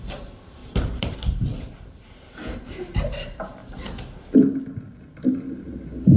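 Plastic sheeting covering a stage floor rustling and crinkling as two people move, kneel and shift their weight on it, with scattered knocks from knees and feet. A few brief vocal sounds come in the second half, the loudest near the end.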